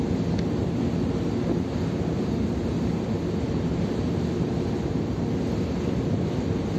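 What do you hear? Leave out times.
Steady low rumble of a car ferry underway, its engines humming under the rush of the wake churning along the hull, with wind buffeting the microphone.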